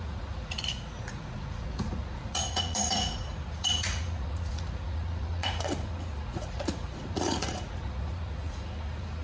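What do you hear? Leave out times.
Scattered clinks and taps of a drinking glass, a glass jar and metal tongs as ice and lemon slices go into the glass.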